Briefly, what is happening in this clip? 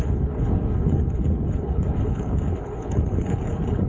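Steady wind rumble buffeting the microphone of a camera mounted on a road bike ridden at speed.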